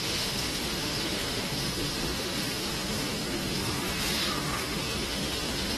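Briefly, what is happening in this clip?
Chicken curry simmering in a frying pan with a steady crackling bubble, broken a few times by short scrapes of a metal spoon against the pan as chicken pieces are lifted out.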